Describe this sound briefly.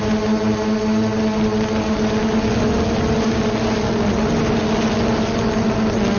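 DJI Mavic Pro quadcopter's propellers and motors running close to the microphone: a loud, steady buzzing hum.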